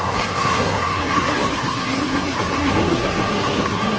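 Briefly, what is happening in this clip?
Freight train of double-stack container well cars and autoracks rolling steadily past, its steel wheels running on the rails.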